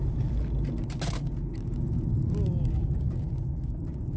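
Petrol car being driven, heard from inside the cabin: a steady low rumble of engine and tyre noise, with one short sharp knock a little over a second in.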